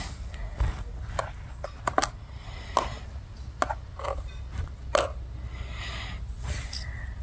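Tweezers clicking and tapping against a clear plastic dish: about eight sharp separate clicks spread unevenly, the loudest about five seconds in, with soft rustling between.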